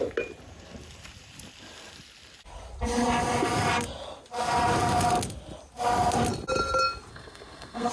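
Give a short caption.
Wooden spoon stirring potatoes in an aluminium cooking pot.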